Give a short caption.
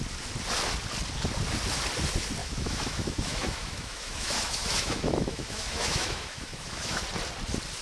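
Wind buffeting the microphone over the rush of water along a racing sailboat's hull as it sails upwind, with irregular louder splashes of waves against the bow.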